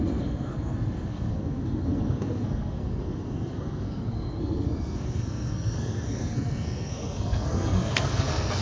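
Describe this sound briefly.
Electric ducted fan of a Freewing F-104 Starfighter RC jet whining as it comes in to land.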